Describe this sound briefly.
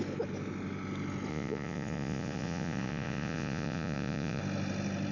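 A motor engine running steadily, its hum slowly growing louder.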